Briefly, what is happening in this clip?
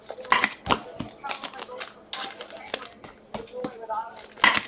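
Trading cards handled and shuffled, with scattered sharp clicks.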